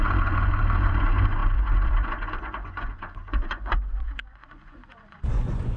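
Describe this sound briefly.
Vehicles running: steady engine and road noise, heard mostly from inside a car's cabin, in several stretches that change abruptly from one to the next.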